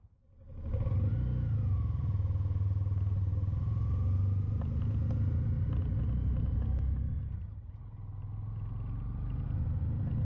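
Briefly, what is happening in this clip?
2022 Honda Grom's single-cylinder 125 cc engine running on the move, its pitch rising and falling as it revs up and eases off.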